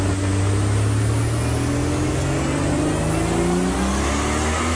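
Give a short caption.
Nissan Silvia S14's swapped RB25 straight-six turbo engine with a Garrett G30-770 turbocharger, pulling under load on a chassis dyno. The engine note and a high whine rise steadily as the revs climb through the run.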